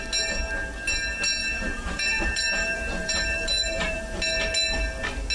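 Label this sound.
locomotive bell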